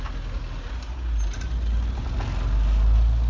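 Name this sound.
outdoor rumble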